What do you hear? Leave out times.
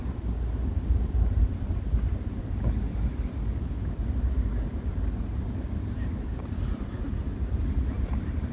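Wind buffeting the phone's microphone: an uneven low rumble that swells and dips throughout.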